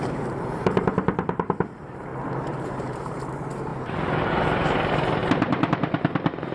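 AH-64 Apache's 30 mm M230 chain gun firing two bursts of about ten rounds each, at roughly ten shots a second: one about a second in, the other near the end. Under the shots the helicopter's rotors and turboshaft engines run steadily.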